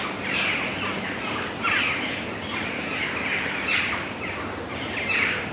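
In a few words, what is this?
bird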